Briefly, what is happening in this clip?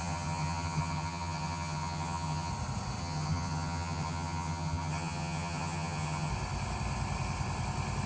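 1986 Pontiac Parisienne's engine idling steadily.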